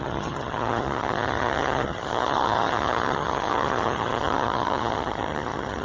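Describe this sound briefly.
Three-wheeled carving scooter's wheels rolling on rough asphalt: a steady rushing noise that swells and fades as the rider carves back and forth.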